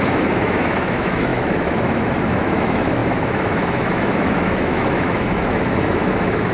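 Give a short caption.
Army Black Hawk helicopter running close by, its rotors and turbine making a loud, steady din.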